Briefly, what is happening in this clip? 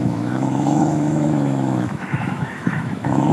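A mother dog growling low in her throat over a bone she is chewing, three long growls with short crunching clicks of chewing between them. The growl is a warning to another dog not to come near her food.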